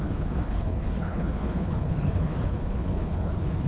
dale, Piramida, Slovenia - distant crowd of spectators
far away football match, crows and a variety of forest's small voices, young spring
6 March, 17:37